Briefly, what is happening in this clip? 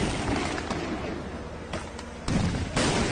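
Home-made fireworks exploding.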